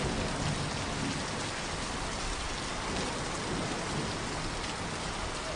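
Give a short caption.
Heavy rain pouring steadily onto standing water.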